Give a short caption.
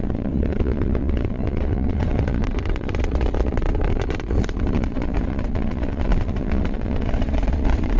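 SpaceX Super Heavy booster's Raptor engines during ascent: a loud, continuous low rumble full of sharp crackling.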